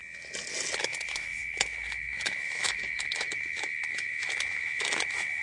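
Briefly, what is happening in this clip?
Plastic food packets and paper crinkling and rustling as they are handled.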